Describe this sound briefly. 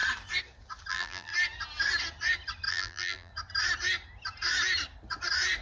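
Birds calling outdoors.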